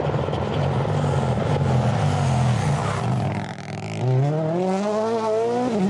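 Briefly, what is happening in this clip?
Toyota GR Yaris Rally1 car's 1.6-litre turbocharged four-cylinder engine passing close at race speed.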